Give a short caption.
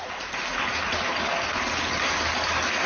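Applause with cheering.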